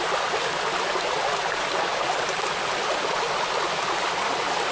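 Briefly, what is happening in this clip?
Steady rain falling onto a flowing river.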